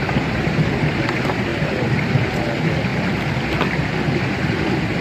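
Metal kitchen tongs handling boiled crawfish, with one sharp click about four seconds in as they are set on a plate, over a steady rushing hiss.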